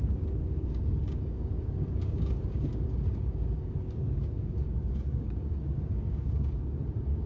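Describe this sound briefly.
Car engine and tyre noise heard from inside the cabin while climbing a steep road: a steady low rumble, with scattered light knocks and rattles as the car runs over the rough, patched surface.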